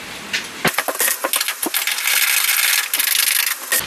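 A run of sharp metallic clicks and scrapes from a cargo clip and a hand tool being handled while the clip is taken off the van's wall. A stretch of high, hiss-like noise comes in the middle, and one loud click comes near the end.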